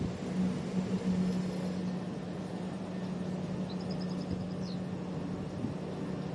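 Southern Class 377 electric multiple unit moving slowly along the platform, a steady low hum over the rumble of its wheels on the rails. A short rapid run of high ticks sounds about four seconds in.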